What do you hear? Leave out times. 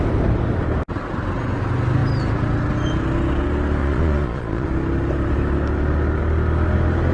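Motorcycle engine running under way with road and wind noise.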